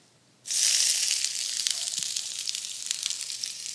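Sliced red onion and red bell pepper dropped into a hot sauté pan: a sudden loud sizzle less than a second in, easing to a steady sizzle with small pops.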